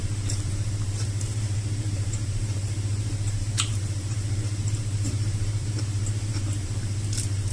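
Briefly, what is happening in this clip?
A steady low hum throughout, with faint chewing and a few sharp mouth clicks of a person eating by hand.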